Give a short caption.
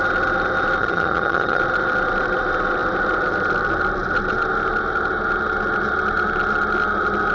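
Motorcycle engine running steadily at about 3,000 rpm under way.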